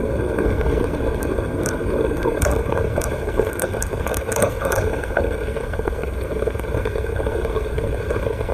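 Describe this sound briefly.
Mountain bike rolling along a path, heard through a camera mounted on the bike: a steady rolling hum with a wavering low tone.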